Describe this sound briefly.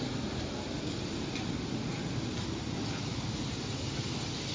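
Night traffic on a wet city street.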